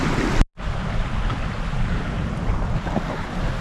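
Wind on the microphone outdoors: a steady low rush with a fainter hiss above it, broken by a brief complete dropout about two-thirds of a second in.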